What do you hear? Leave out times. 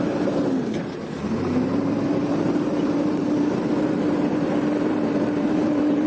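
JCB backhoe loader's diesel engine running steadily at high revs as the machine drives up a dirt track.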